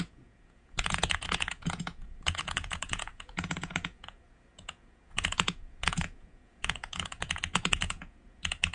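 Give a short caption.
Typing on a custom Bakeneko mechanical keyboard with GMK Red Samurai keycaps over JWK JWICK Yellow Pro switches, modded with PE foam and tape: rapid runs of keystroke clacks broken by short pauses.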